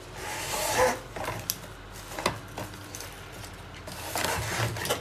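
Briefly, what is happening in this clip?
Packaging being handled: a plastic insert tray and cardboard box rubbed and tapped together, with plastic wrap rustling. Scattered light clicks and two longer rustles.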